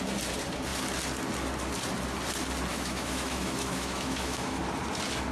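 Puppies' paws and claws tapping and pattering irregularly as they scramble about in play, over a low steady hum.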